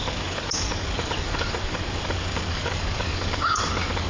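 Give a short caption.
Wild birds calling.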